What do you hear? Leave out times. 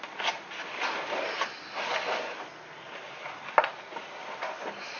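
Hands squeezing and turning sticky bread dough in a plastic bowl: irregular squelching and rustling.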